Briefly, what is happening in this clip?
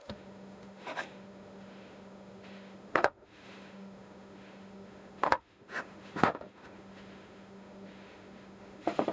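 Scrubbing and rubbing caked grime off the metal housings of an old bench grinder, with a steady hum underneath.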